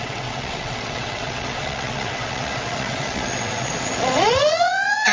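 Fire engine's diesel engine running steadily. About four seconds in, a siren winds up, its pitch rising fast and still climbing at the end. About a second later a steady air-horn blast sounds over it.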